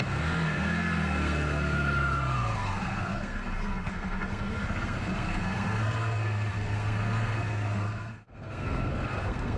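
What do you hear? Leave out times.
Small 10-horsepower motorcycle engine running while being ridden under a heavy load of water containers, with the engine note and a higher whine rising and falling as the revs change.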